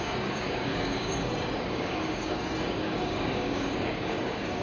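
Large engine lathe running and taking a cut on a metal workpiece: a steady mechanical machine noise with faint steady tones over it.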